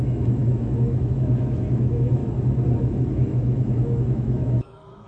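Steady low hum and background noise of a grocery store, cutting off abruptly about four and a half seconds in.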